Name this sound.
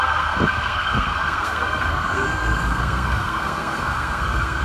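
siren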